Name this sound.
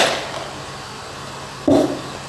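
ice cubes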